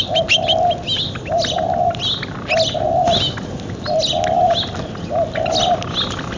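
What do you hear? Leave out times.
A mixed flock of feeding birds: small birds chirp busily and without pause.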